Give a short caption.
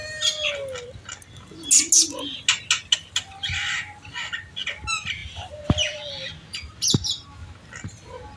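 Small birds chirping: many short, high calls scattered throughout.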